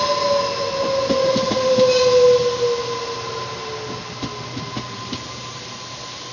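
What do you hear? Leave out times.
Double-unit Alstom Coradia Stream 'Pop' (ETR104) electric train rolling into the station and slowing.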